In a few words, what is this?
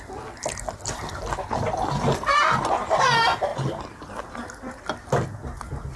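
chicken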